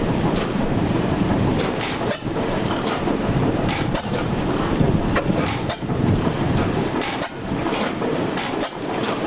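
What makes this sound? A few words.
stationary engine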